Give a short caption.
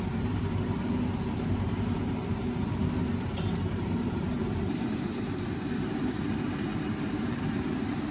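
Coal forge's air blower running with a steady low drone as it blows the fire.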